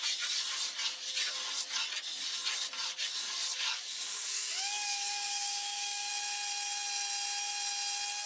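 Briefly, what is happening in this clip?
Hand tools scraping old paint off a wooden chair.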